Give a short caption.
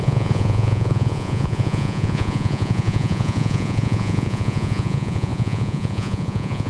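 Motorcycle engine running steadily at low speed, close by.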